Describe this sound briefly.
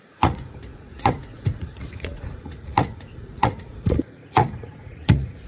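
Knife chopping on a thick round wooden chopping board.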